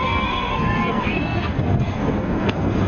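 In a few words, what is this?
bat hit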